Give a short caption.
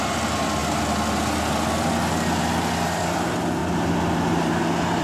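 Yanmar AG600A rice combine harvester running as it cuts rice, its diesel engine and threshing machinery giving a steady drone.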